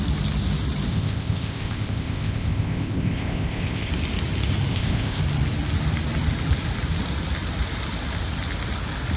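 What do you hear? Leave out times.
Fountain jets splashing into a shallow stone pool, a steady hiss of falling water, with city traffic running underneath and vehicle engines rising and falling in pitch as they pass.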